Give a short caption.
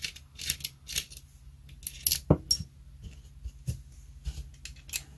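Scattered small metal clicks and taps as steel Allen keys are picked up and a hex key is fitted into the screws of a paintball marker's body.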